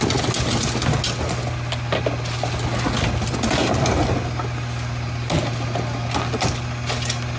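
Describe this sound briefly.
Rear-loader garbage truck engine idling steadily.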